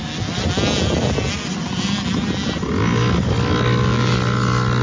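Small two-stroke 65cc motocross bikes revving up and down as they race past. From about three seconds in, a steady engine drone holds at one pitch.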